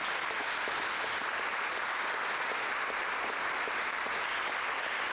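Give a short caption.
Loud, sustained applause from a large standing audience, rising at once to full strength and holding steady without a break.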